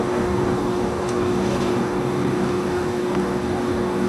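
A steady low hum of room tone, with one faint click about two and a half seconds in.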